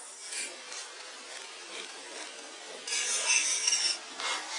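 A knife blade scraping along a wooden log, rasping. The loudest stroke comes about three seconds in and lasts about a second, with a shorter scrape just after and a few lighter scrapes before.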